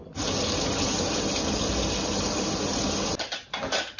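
Water running steadily from a tap, starting and cutting off abruptly about three seconds apart, followed by a few light clicks and knocks.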